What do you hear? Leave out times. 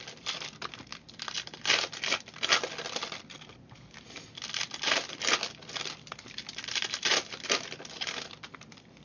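Foil trading-card packs from a 2023 Prizm football Mega box being torn open and handled: a string of short tearing, rustling and crinkling sounds from the wrappers and cards.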